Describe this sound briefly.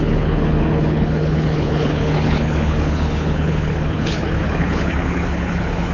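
Engine of a piece of construction equipment running steadily at idle, with a few light clicks over it.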